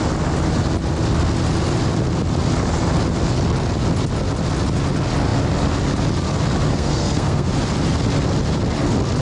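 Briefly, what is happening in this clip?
Heavy wind buffeting on the microphone of a moving single-cylinder motorcycle, with the engine running steadily underneath.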